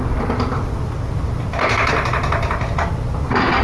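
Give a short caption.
Raleigh Redux bicycle's Shimano trigger shifter and rear derailleur clicking as the chain is shifted across the rear cogs, with the wheel spinning.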